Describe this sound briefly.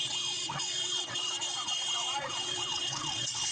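Emergency vehicle siren in a fast yelp.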